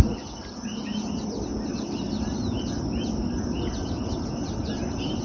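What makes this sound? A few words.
bow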